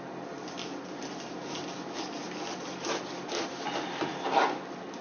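Kitchen knife sawing down through a pineapple's rind in a run of short rasping strokes, loudest near the end as the strip of peel comes away.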